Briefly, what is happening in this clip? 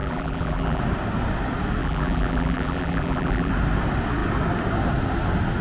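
Steady road traffic noise from vehicles driving along the street.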